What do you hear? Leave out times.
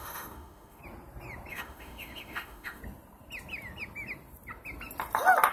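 Young hens chirping and clucking softly as they feed, a run of short, high, falling peeps.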